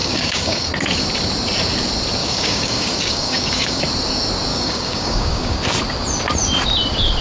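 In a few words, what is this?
hatchet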